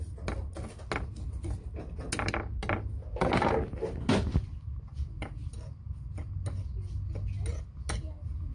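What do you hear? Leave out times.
Metal spoon clinking and scraping against a small ceramic bowl while stirring salt and ground pepper.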